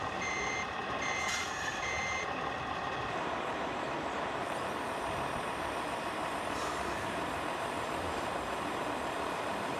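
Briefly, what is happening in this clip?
Reversing beeper from an RC scale model truck's sound module.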